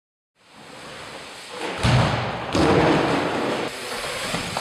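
After a moment of silence, the sound of an indoor skatepark fades in, and then come two heavy thuds, about two seconds and just under three seconds in, typical of BMX bikes landing on the wooden ramps.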